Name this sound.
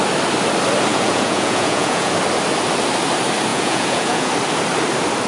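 creek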